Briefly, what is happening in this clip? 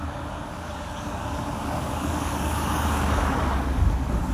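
Class 60 diesel-electric locomotive's eight-cylinder Mirrlees engine running as the locomotive moves off slowly.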